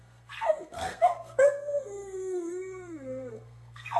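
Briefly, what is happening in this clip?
An American Eskimo Dog howling: about five long howls that waver and fall in pitch, broken by short, sharp yips that are the loudest sounds.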